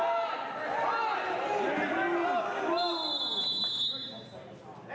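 Coaches and spectators shouting over a wrestling bout, overlapping yells in a gym. About three seconds in, a referee's whistle sounds one steady note for about a second.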